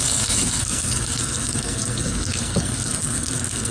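Scallops sizzling in hot fat in a cast-iron skillet over medium-high heat, a steady crackling fry with a few faint clicks.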